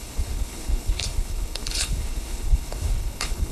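Hands pressing and rubbing clear plastic transfer tape over a vinyl decal on an aluminium laptop lid: several sharp crackles and clicks from the tape, over a low rumble of handling.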